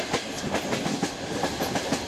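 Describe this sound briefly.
Passenger train running along the track, heard from a carriage window: steady rumble with wheels clattering over rail joints.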